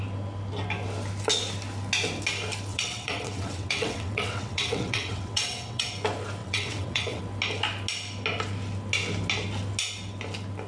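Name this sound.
spoon stirring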